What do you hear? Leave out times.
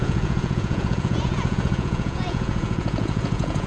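Small go-kart engine running steadily under way, a fast even pulse with a low hum. Faint voices come through now and then.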